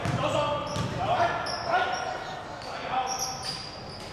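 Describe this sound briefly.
Basketball game on a hardwood court in a large hall: the ball bouncing as it is dribbled, many short high sneaker squeaks, and players' voices calling out.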